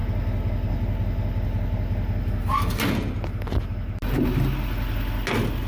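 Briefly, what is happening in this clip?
A vehicle engine idling steadily in the background, a low even hum. Over it come a few sharp clicks and metal knocks of parts being handled.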